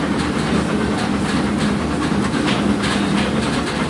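A dog panting steadily with its mouth open, over a steady low hum.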